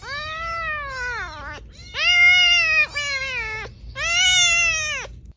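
Very young kitten mewing: three long, high mews, each rising and then falling in pitch.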